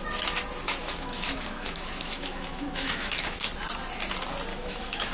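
Paper pages rustling and being flicked over, an irregular run of quick crisp flicks and crinkles.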